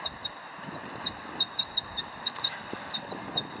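Scattered faint clicks, several a second, over a low hiss, as a computer mouse is clicked to start the videos.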